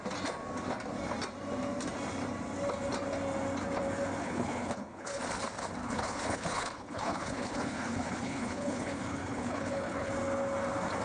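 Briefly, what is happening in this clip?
Hyundai 180LC-7 excavator's diesel engine and hydraulics working hard, with a whine that comes and goes, while its demolition grapple crushes and rips house timber and roofing with repeated cracks and crunches.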